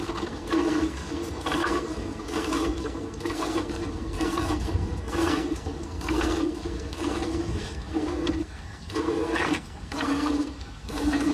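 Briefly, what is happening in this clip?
Hand milking of a cow into a partly filled steel bucket.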